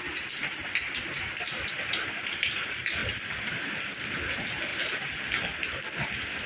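Steady rain falling, with scattered drops ticking on surfaces close by.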